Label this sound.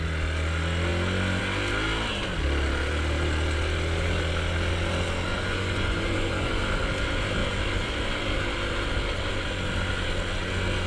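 motorcycle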